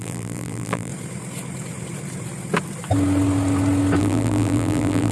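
A few sharp taps of a knife against a wooden cutting board as a raw chicken is cut up, the loudest just before a steady low hum switches on about three seconds in and keeps going.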